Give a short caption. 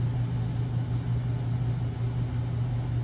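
A steady low hum with a faint even hiss, unchanging throughout, with no distinct knocks or clicks.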